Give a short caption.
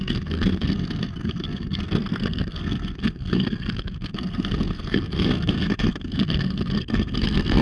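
Steady wind rush on the microphone of a camera mounted on a dog-drawn rig, with the rumble and rattle of its wheels rolling fast over a dirt trail.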